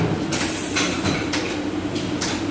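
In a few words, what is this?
exhaust fitting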